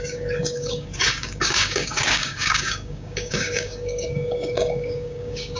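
Thin, dry warqa pastry sheets crackling and rustling as a hand smooths and tucks them into a metal pan, in a few short bursts about a half to two and a half seconds in, then a couple of soft clicks. A faint steady hum runs underneath.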